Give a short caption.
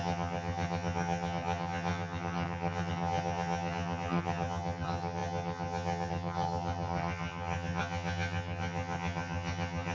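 Small engine of a well-boring rig's pump unit running steadily, with an even, rapid chugging beat.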